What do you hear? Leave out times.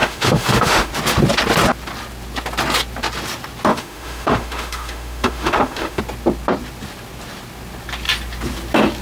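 Scattered clicks and knocks of small parts and tools being handled on a workbench.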